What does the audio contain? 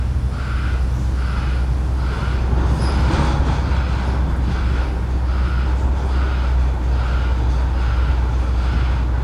Soundscapes > Urban
A recording of a construction vehicle moving around a site.
ambience, field, recording